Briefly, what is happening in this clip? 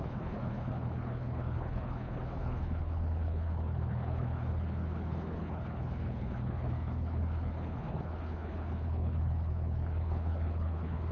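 A narrowboat's diesel engine running steadily at cruising speed, a deep continuous drone, echoing off the walls of the stone and brick canal tunnel.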